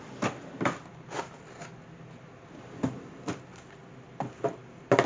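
Irregular sharp clicks and knocks, about ten in all, from a plastic desk calculator being fetched and set out on the desk.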